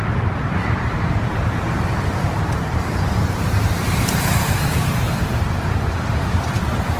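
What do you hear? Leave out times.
Street traffic: the low rumble of a diesel city bus and passing cars and trucks.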